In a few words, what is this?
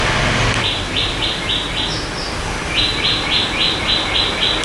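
bird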